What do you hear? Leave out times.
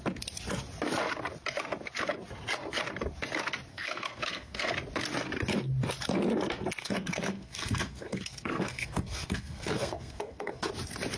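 Cosmetics, makeup brushes and plastic cases being picked up, sorted and set down on a tabletop: a quick, uneven run of plastic clicks, taps and light rattles.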